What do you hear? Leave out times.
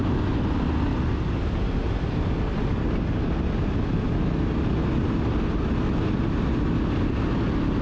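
Honda Shadow 750 ACE's V-twin engine riding along a road.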